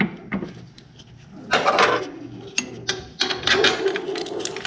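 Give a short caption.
Hand socket ratchet clicking in quick runs on a motor mount bolt, with metal clinks and knocks of the tool and bracket.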